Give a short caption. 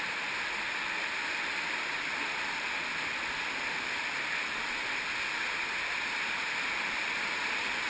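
Steady rush of a cave stream flowing over the rock floor, mixed with the splash of boots wading through it.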